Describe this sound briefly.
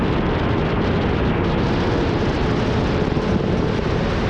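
Racing motorcycle engine held at high revs at about 100 mph, with heavy wind rush on the onboard microphone.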